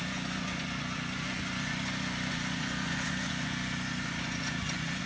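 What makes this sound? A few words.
tiller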